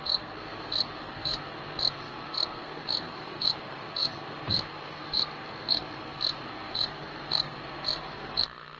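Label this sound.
cricket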